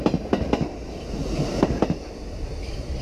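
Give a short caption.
Vintage New York City subway train, the Train of Many Metals, passing close by.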